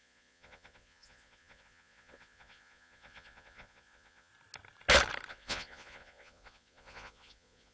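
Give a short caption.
Underwater sound of a speargun firing.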